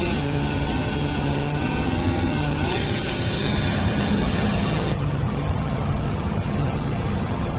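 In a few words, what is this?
wood chipper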